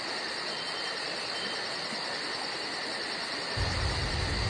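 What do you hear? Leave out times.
Steady chorus of insects chirring in woodland, its high pitch unchanging.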